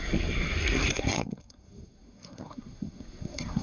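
Stream water rushing and splashing close to the microphone at a small cascade over limestone, with a heavy low rumble and scattered knocks. About one and a half seconds in, the level drops abruptly and the water carries on much fainter.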